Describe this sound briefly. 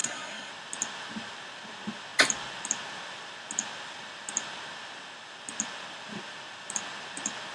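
Computer mouse clicks, about a dozen short sharp clicks spread unevenly.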